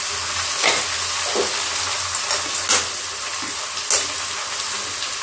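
Eggs frying in hot oil in an aluminium pan with onions and chillies, a steady sizzle, with three sharp clicks about one, three and four seconds in as eggs are cracked over the pan.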